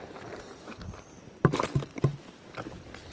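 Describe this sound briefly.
Footsteps crunching through wet leaf litter and twigs on a forest floor, irregular and light.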